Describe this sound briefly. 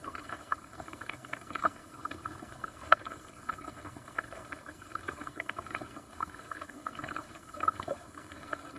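Lake water lapping and gurgling around a small paddle craft, with many small irregular splashes and drips.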